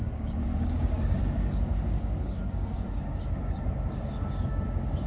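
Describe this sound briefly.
Diesel locomotive engine running at a distance.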